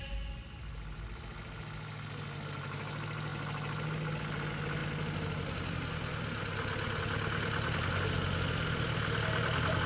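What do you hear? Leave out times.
An old farm loader's engine running at idle, growing gradually louder.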